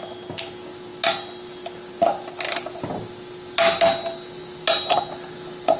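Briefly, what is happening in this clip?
Torque wrench on brake disc bolts.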